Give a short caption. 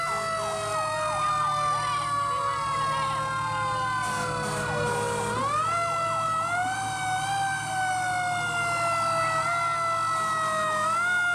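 Sirens of several passing fire trucks and other emergency vehicles wailing together, their pitches rising and falling out of step with one another, over a steady low engine rumble.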